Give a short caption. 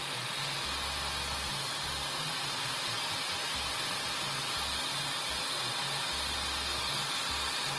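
Hot air rework station blowing a steady hiss of hot air at full heat, reflowing the solder under a replacement MOSFET chip on a laptop motherboard.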